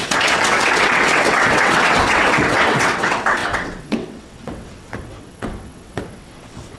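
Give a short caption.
Audience applauding.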